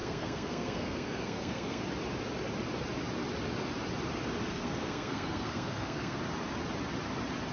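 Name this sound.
stream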